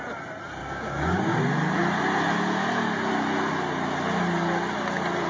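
Lifted Ford Explorer's engine revving hard as the truck ploughs through deep mud. The note sags at first, then climbs sharply about a second in and stays high, rising and falling with the throttle.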